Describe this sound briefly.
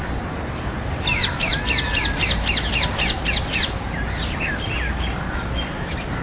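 Black-rumped flameback woodpecker calling in four bursts of rapid, high, sharp notes.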